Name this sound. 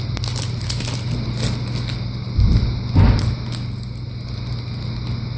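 packaging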